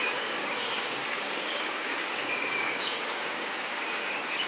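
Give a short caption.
Steady outdoor background ambience: an even hiss with a few faint, short chirps now and then.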